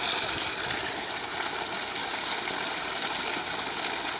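Water from a submersible borewell pump gushing out of the discharge pipe and splashing onto the ground in a steady rush.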